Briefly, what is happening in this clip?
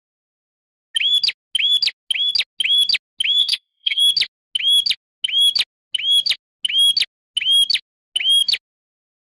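Prinia (prenjak) calling.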